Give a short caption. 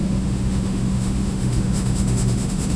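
A Faber-Castell Polychromos coloured pencil scratching across sketchbook paper in many quick, short hatching strokes.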